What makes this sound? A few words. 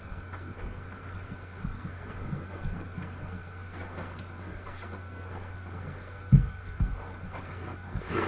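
electrical hum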